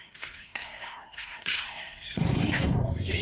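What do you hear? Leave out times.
Indistinct voices and outdoor background sound in short cut-together clips.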